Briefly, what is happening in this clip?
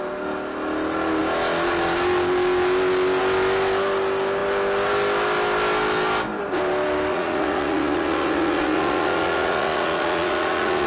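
Spec Corvette's V8 engine heard from inside the car at racing speed.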